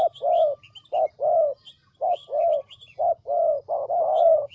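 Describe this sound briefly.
A decoy spotted dove cooing.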